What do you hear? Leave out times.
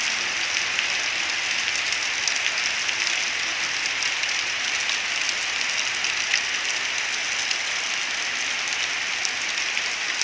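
Heavy rain pouring down onto trees and ground.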